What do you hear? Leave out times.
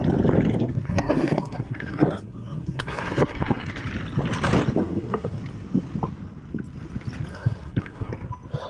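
Mountain bike descending a dirt and gravel trail, heard from a helmet-mounted camera: wind rushing over the microphone and tyres rolling on loose dirt, with the bike's chain and frame rattling in many sharp knocks.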